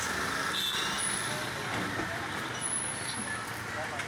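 Motor vehicle traffic noise: engines running steadily with road noise, with no single event standing out.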